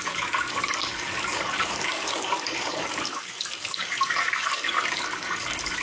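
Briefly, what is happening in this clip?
Small streams of water pouring and splashing into a plastic tub from the spouts and fountain of a homemade model water park, a steady trickling and splashing.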